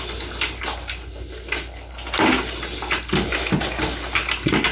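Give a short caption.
Dog eating kibble from a plastic slow-feeder bowl: an irregular run of clicks and clatters as the food rattles in the bowl.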